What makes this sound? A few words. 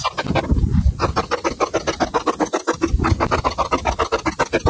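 fabric handling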